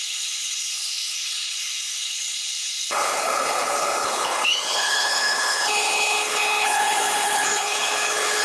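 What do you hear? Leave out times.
Trim router with a 1/8-inch bit running with a steady high whine as it cuts narrow slots in the hardwood apron.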